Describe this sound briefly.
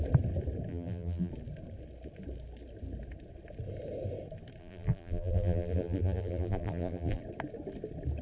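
Scuba diver breathing through a regulator underwater: a short hiss on each inhale.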